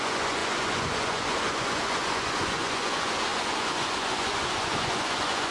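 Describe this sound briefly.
Fountain waterfall: water pouring over stepped rock ledges in a steady, loud rush.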